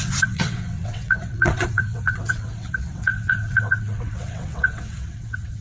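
A bird chirping in short, high single notes at irregular intervals, over light rustling and a low steady hum.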